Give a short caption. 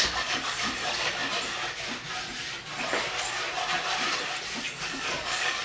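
Light kitchen handling noise from hand-wrapping lumpia Shanghai.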